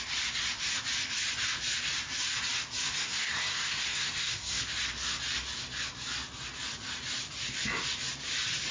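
Cloth rubbing chalk off a blackboard in quick back-and-forth strokes, about five a second, faint and hissy.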